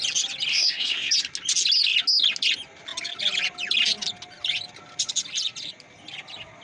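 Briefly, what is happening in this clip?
A flock of budgerigars chattering, with many quick high chirps overlapping one another.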